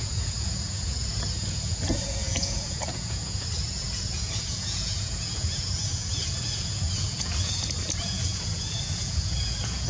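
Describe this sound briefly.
A faint, steady, high-pitched insect chorus with an even pulsing, over a low rumble.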